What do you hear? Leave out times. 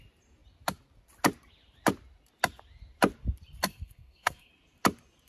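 An axe chopping wood.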